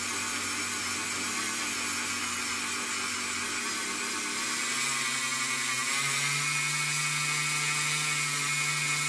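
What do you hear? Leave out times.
Small handheld rotary tool spinning a wire brush wheel against a zinc-plated die-cast toy car base, a steady high whine.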